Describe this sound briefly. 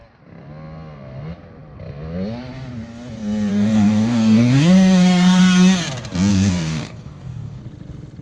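KTM Freeride 350's single-cylinder four-stroke engine heard on board, revving up and down over rough ground.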